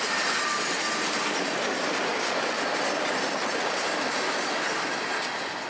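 Freight cars rolling past on the rails: steady wheel-and-rail noise, with faint thin wheel squeal near the start. It grows quieter over the last couple of seconds as the last cars, a tank car at the rear, go by.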